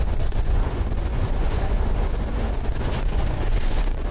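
Alexander Dennis Trident E500 double-decker bus with a Cummins ISL8.9 diesel on the move, heard from inside: a loud, steady low rumble of engine and road noise.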